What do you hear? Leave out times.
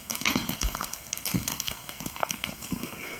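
Campfire of split wood burning and crackling, with irregular sharp pops and snaps.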